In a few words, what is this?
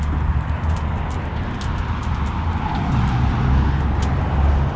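traffic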